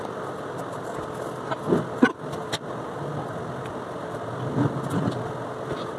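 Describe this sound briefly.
A steady low hum.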